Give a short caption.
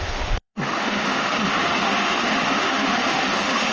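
Small forest stream running over rocks: a steady rush and trickle of water.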